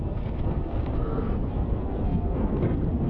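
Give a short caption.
Wind buffeting the microphone of a rider-mounted action camera as a mountain bike descends a rocky dirt trail, with the tyres crunching over dirt and stones and the bike clattering over bumps.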